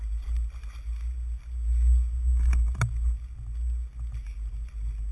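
Wind buffeting the microphone in a heavy, uneven low rumble over choppy water lapping, with a sharp knock about three seconds in.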